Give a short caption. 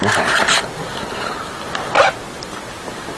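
Water splashing and sloshing beside an inflatable boat in several short bursts as a caught pike is handled over the side and released.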